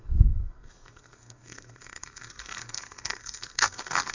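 A low thump about half a second in, then a trading card pack's wrapper crinkling and tearing as it is ripped open up close, a dense crackle that builds from about two seconds in.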